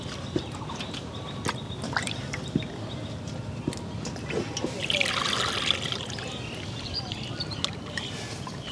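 Hands washing cut catfish pieces in a plastic bowl of water: scattered wet clicks and knocks as the pieces are moved, with a short burst of splashing about four and a half seconds in.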